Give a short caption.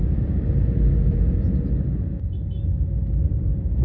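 Low, steady rumble of a car moving slowly through city traffic, heard from inside the cabin.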